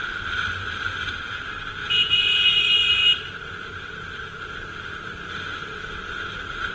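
KTM RC 200 motorcycle running along a street, with a vehicle horn honking once for about a second, starting about one and a half seconds in.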